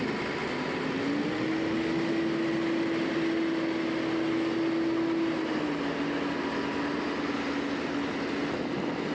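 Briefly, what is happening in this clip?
Diesel engines of tractors and a telehandler working silage, running steadily at working speed.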